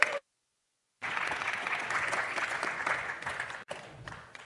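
Audience applauding. There is a dead-silent gap in the audio until about a second in, then clapping for about two and a half seconds, which drops to faint scattered sound near the end.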